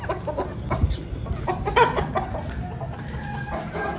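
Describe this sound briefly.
Chickens clucking in short scattered calls.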